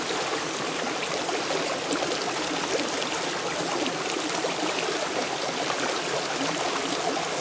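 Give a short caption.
Shallow rocky stream flowing over stones and small riffles.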